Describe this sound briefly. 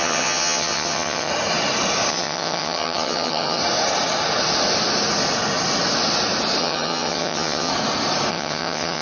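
Oxy-fuel torch flame burning steadily as it heats a steel locomotive tire ring to expand it for a shrink fit.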